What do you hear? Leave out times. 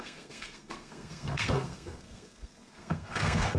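Electric oven door being shut and later pulled open again, with knocks and metallic clatter from the door and the wire oven rack.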